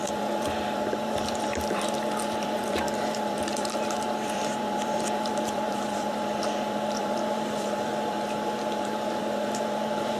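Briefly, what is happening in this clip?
A steady hum with two held tones, with scattered small clicks and smacks of a nearly toothless dog chewing and licking food from a stainless steel bowl.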